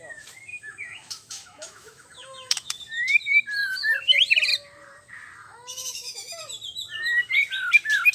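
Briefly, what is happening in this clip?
Male white-rumped shama singing in about five loud bursts of varied, quick whistled phrases and rapid trills, with short pauses between them.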